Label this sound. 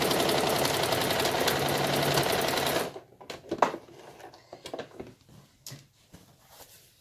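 sewing machine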